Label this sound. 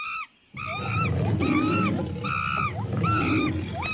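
animal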